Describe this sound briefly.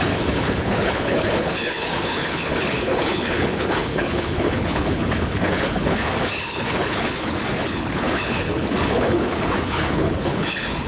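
Freight train cars (covered hoppers, tank cars, a boxcar) rolling past at a grade crossing: a steady clatter of steel wheels over the rail joints and crossing, with high wheel squeal now and then.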